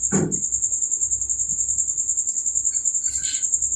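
A cricket chirping in a steady, high, rapidly pulsing trill. A soft knock comes about half a second in, and a pen scratches briefly on notebook paper near the end.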